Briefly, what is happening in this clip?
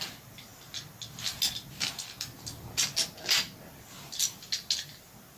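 Toy trains clicking together and clacking on a wooden toy railway track as they are handled, coupled and set down, in irregular small knocks.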